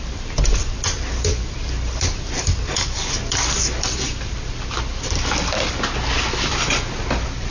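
A cat pawing at window glass: a quick run of sharp claw taps with some scratching on the pane for the first half, then softer taps.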